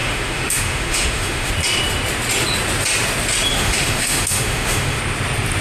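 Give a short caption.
Large tailoring scissors snipping through folded cotton blouse cloth: a run of short, sharp clicks of the blades, irregular and about a dozen in all. The series ends with one louder click as the scissors are laid down on the tile floor.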